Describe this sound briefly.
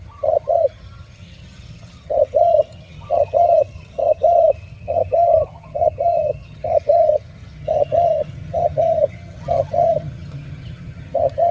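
Spotted doves cooing.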